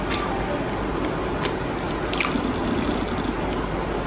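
A person chewing a mouthful of soft food with closed lips, with a few faint clicks, the clearest a little past halfway through, over a steady low room hum.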